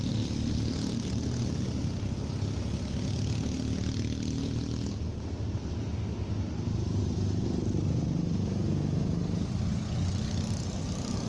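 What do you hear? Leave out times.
Go-kart engines running as karts lap the track.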